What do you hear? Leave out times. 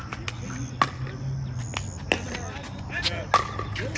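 Pickleball paddles hitting a plastic pickleball in a drill rally.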